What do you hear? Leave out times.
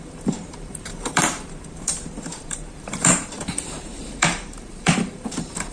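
Small sharp clicks and taps, irregularly spaced, as a laptop RAM module is worked into its memory slot.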